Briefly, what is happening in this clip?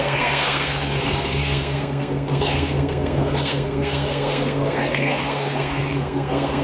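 Electric drive of an automatic aluminium suspension folding gate running as the leaves unfold and close.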